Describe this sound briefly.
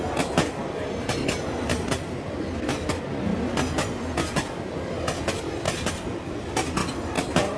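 HO-scale model freight train rolling along layout track, heard from a camera riding on the train: a steady rumble with many sharp wheel clicks over the rails.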